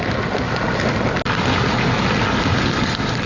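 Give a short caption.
Food sizzling on a barbecue grill: a steady crackling hiss.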